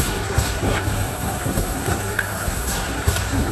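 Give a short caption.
Automatic small-bottle filling and capping line running: a steady machine hum and hiss, with occasional light clicks.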